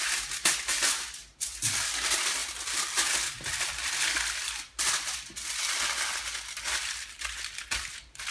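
Aluminium foil crinkling and crackling as it is folded and pressed by hand around a burger, with brief pauses between folds.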